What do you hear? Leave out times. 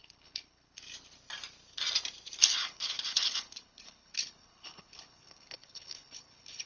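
Light clicks, taps and rattles of a small-engine carburetor, off a Briggs & Stratton 140cc engine, being handled and turned over in the hands.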